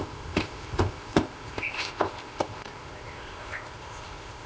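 Large kitchen knife cutting into a peeled pineapple, a row of crisp cuts about two and a half a second as grooves are carved to remove the eyes; the cutting stops about three seconds in.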